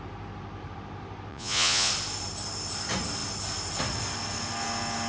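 West Midlands Railway Class 323 electric multiple unit standing with a low steady hum. About one and a half seconds in comes a sudden loud blast of air hiss, which eases into a steady hiss with two faint knocks: typical of the air brakes releasing as the train gets ready to depart.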